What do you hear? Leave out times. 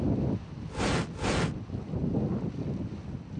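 Low, uneven rumbling noise, wind- or surf-like, with sharp clicks cutting through it.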